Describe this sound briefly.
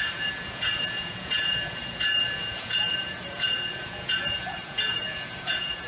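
Amtrak excursion train with an AEM-7 electric locomotive pulling away and receding.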